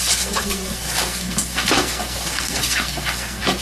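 Sheets of paper handled and rustled close to a podium microphone, with sharp crinkles about two seconds in and again near the end, over a steady electrical hum.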